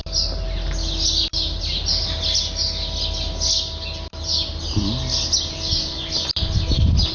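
Many small birds chirping at once, short overlapping calls going on without a break. There is a brief low rumble near the end.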